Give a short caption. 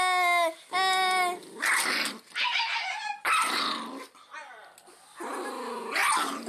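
Small dog growling and snarling as it bites at a plush Yoshi toy.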